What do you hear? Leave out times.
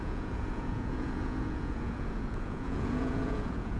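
Honda Transalp 750's parallel-twin engine running under way, its pitch shifting up and down with throttle over a steady low rush of wind and road noise.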